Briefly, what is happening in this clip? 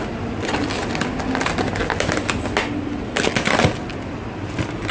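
Plastic carrier bags rustling and crinkling as styrofoam takeaway boxes are handled and opened.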